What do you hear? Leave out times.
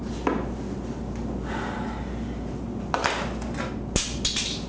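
Hard objects knocked and set down on a stone countertop: a single knock.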